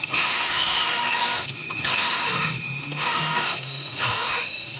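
Cylinder boring machine working inside a Honda CG 125 cylinder bore: about five repeated bursts of harsh grinding noise with short gaps, over a faint steady high motor whine.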